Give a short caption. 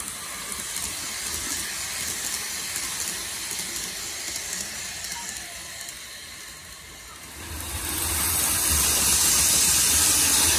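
Model Kintetsu Hinotori train running past on its track, a steady hissing whir from its motor and wheels.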